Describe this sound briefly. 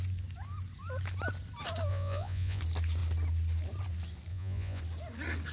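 Puppies whimpering: a run of short, high-pitched calls that bend up and down, over a steady low drone.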